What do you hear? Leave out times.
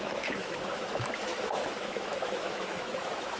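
Shallow, rocky stream running and babbling over stones in a steady rush of water.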